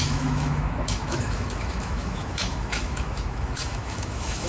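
Secateurs cutting back a low branch: four sharp snips, the loudest about three and a half seconds in.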